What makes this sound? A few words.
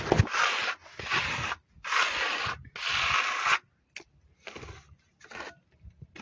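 trowel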